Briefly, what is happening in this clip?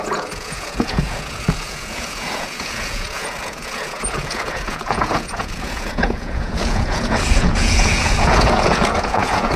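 Propain Tyee 29-inch mountain bike riding down a muddy bike-park trail.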